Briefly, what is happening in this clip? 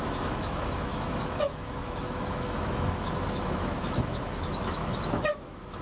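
Heavy diesel machinery running steadily: a dump truck and a wheeled spider excavator working together.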